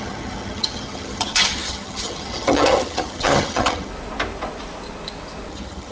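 Small hand tools handled on a workbench: metal tweezers set down and a soldering iron picked up, giving a few sharp clicks and clatters, the loudest about halfway through.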